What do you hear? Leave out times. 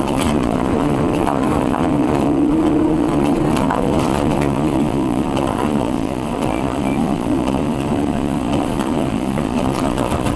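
Historic tram running on its rails, heard from the driver's cab: steady motor and wheel noise.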